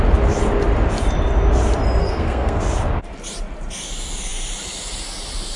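Aerosol spray-paint can hissing in short spurts against a freight car's metal side, over a heavy low rumble of wind on the microphone. About three seconds in the rumble cuts off abruptly, leaving a steady high hiss of spraying.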